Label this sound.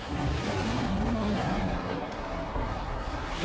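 waves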